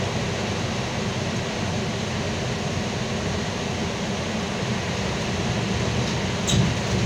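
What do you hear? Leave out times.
Interior noise of a Solaris Urbino 18 III articulated bus driving on a snow-covered road: a steady rumble of engine and tyres.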